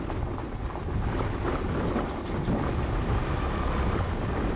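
A vehicle travelling over a rough, stony unpaved road: a steady, loud rumble with rattling.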